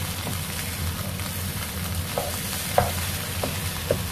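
Fried rice sizzling in a non-stick frying pan as it is stirred with a wooden spatula: a steady hiss, with a few short taps and scrapes of the spatula on the pan in the second half.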